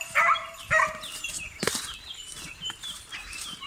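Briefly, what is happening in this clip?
Beagle giving tongue while it works a hare: several bursts of high-pitched yelping bays, a few yelps each.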